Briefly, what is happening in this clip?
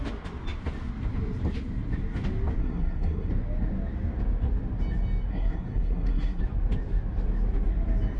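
Tram running along its rails: a steady low rumble with rattling and clicks and knocks from the wheels over the track.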